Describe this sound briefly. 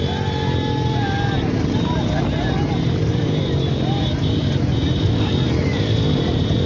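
Motorcycle engine running steadily at speed close by, with people shouting over it at intervals.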